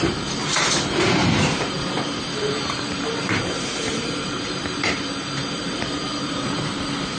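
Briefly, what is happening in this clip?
Kitchen utensils being handled while salt is added to a cooking pot: a few short sharp clicks and knocks.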